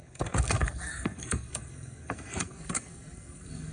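An old painted door being pulled shut with a clattering knock about half a second in, followed by a series of sharp metal clicks and rattles from its iron sliding bolt and a steel padlock as it is being locked.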